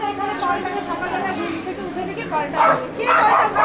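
Several voices talking over one another in a complaining chatter, getting louder about three seconds in.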